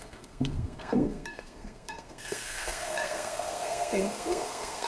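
Metal utensil knocking and scraping against a skillet as browned meat is scraped into a crock pot, with sharp clinks and one louder knock about a second in. From about two and a half seconds in, a kitchen tap runs steadily into the sink.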